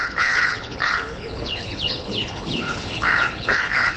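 Jungle crows cawing as they mob a wild cat: a run of caws at the start, a single one just after a second in, and another quick run of three near the end. Between them, a smaller bird gives several short falling chirps.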